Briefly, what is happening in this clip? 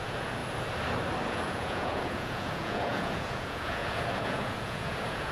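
Twin jet engines of a Japan Airlines Boeing 787 at takeoff power during the takeoff roll: a steady rush of jet noise with a faint whine, swelling gently in loudness.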